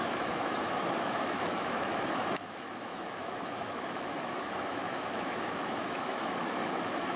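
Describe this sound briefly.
Steady rush of river water flowing over rocks, an even noise without a beat or pitch.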